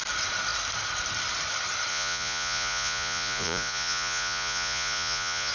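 Steady crackling sizzle like food frying in hot oil, with a faint steady high tone under it and a short falling swoop about three and a half seconds in.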